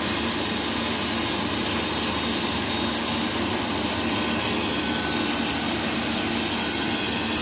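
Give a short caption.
Coffee-processing machine running steadily, a constant motor hum with an even mechanical whirr and hiss.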